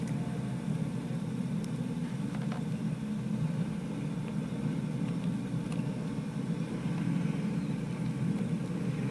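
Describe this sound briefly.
Several go-kart engines running together in a steady drone, without any big rises or falls in pitch.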